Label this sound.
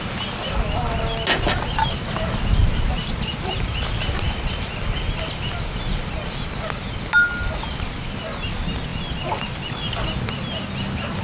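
cleaver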